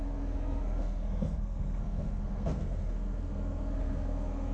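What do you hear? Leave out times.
Large engine idling steadily.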